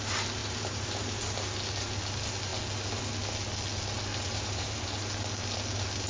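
Two yeast doughnuts deep-frying in hot oil at 180 °C in an electric deep fryer: a gentle, steady sizzle with scattered faint crackles, over a constant low hum.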